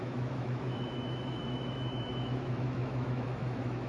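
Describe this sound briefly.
Taiwan Railway EMU800 electric commuter train standing at the platform, its onboard equipment giving a steady low hum.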